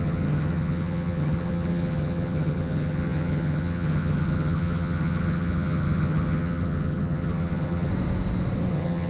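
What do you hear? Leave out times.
Kawasaki Z650's parallel-twin engine running at a steady cruising speed, with small shifts in engine pitch.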